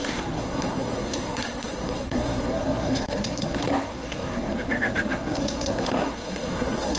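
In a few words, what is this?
knocks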